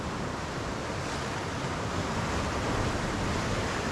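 Ocean surf washing and breaking over the rocks below the shoreline: a steady rush of churning water, swelling a little partway through.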